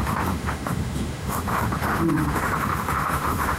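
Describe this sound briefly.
Soft, scattered ticks and taps of a Bichon Frise's claws on a vinyl floor as the dog walks about.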